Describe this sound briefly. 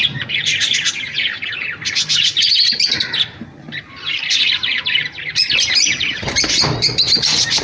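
Several caged rosy-faced lovebirds chirping and chattering: rapid, overlapping high-pitched chirps that run almost without a break.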